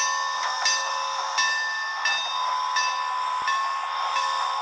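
Steam locomotive bell on Norfolk & Western 475 ringing steadily, struck about once every 0.7 seconds, over a steady hiss.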